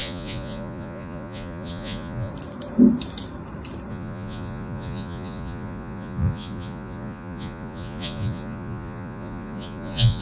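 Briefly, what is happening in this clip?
Utility knife blade cutting and scraping into a crumbly ball of soap: quiet, scattered crisp crackles and clicks.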